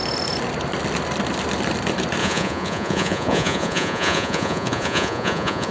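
June Bug ground firework spraying sparks, with faint, irregular crackling pops that start about half a second in and one stronger pop near the middle.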